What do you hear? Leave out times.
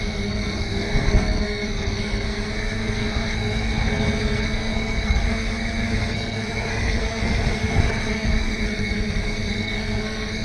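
Small quadcopter's electric motors giving a steady, multi-tone whine, with wind buffeting the onboard camera's microphone.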